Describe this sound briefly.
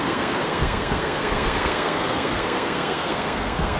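Water pouring through a dam's spillway gates and churning in the tailwater below: a steady, loud rush.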